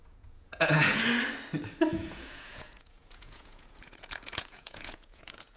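Hands handling something: a loud rustling, tearing sound about half a second in, a shorter one about one and a half seconds in, then a run of small clicks and taps.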